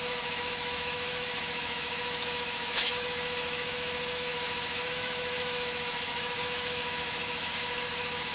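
Steady machine drone with a constant whine, like an engine idling, and one sharp knock about two and a half seconds in.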